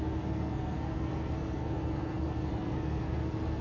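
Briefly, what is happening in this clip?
Mercedes-Benz Citaro C2 LE city bus heard from inside the cabin while driving: steady engine drone and road rumble with a constant hum.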